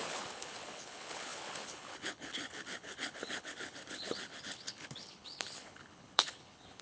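A folding hand saw cutting a wooden stick in quick, even back-and-forth strokes, followed by a few sharp cracks near the end.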